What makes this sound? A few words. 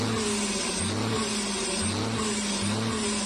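truck engine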